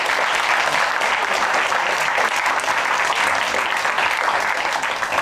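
Audience applauding steadily, a dense patter of many hands clapping that fades near the end.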